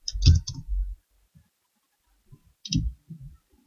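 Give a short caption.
Computer mouse buttons clicking irregularly and faintly, some clicks in quick pairs, with a few soft low thumps in between.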